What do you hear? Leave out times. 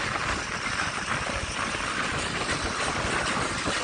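Steady, even rumble of a catamaran under way on open water, a mix of the boat's motion, water along the hulls and wind on the microphone.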